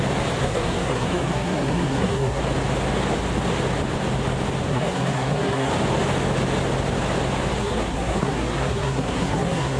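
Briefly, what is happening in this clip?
A tour boat's engine running steadily under way, a constant low hum, with water rushing past the hull and wind on the microphone.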